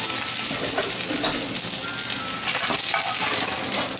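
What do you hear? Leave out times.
Breaded fish fillets sizzling in shallow olive oil in a frying pan, a steady hiss.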